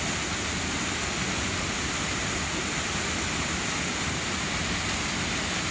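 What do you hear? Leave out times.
Waterfall at full flow pouring over rock ledges.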